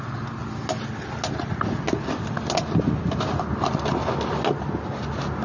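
A string of sharp, irregular clicks and crackles, about seven in all, from walking over dry stony ground with a plastic bottle in hand.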